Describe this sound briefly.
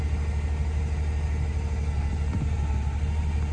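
Compressed-natural-gas engine of a Leach 2R-III rear loader garbage truck idling with a steady low hum.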